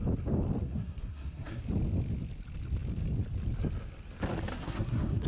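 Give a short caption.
Mountain bike rolling fast over a rough dirt trail: tyre rumble on loose ground with repeated knocks and rattles from the bike over bumps, and wind buffeting the action-camera microphone.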